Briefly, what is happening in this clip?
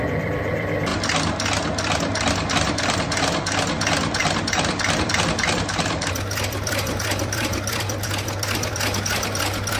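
Shoe outsole-stitching machine sewing a new leather sole to the boot's welt: the electric motor hums, with a rapid, even run of stitching strokes.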